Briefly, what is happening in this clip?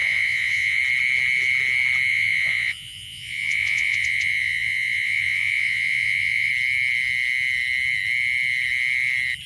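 A night insect, cricket-like, trilling in one continuous high-pitched tone.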